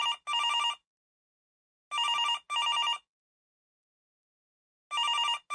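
Old telephone bell ringing in a double-ring pattern: pairs of short rings close together, with about two to three seconds of silence between pairs. There are three pairs, the first right at the start, the second about two seconds in, the third about five seconds in.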